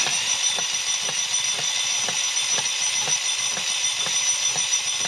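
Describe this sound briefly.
Electric drill spinning a stripped-down Honda CBF125 engine over by its crankshaft with the gearbox connected: the drill's motor whine with a fast, steady knocking from inside the engine.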